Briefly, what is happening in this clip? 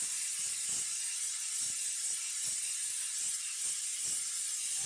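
Compressed-air blow gun hissing steadily as it blows dust out of a Caterpillar generator's cylindrical air filter element.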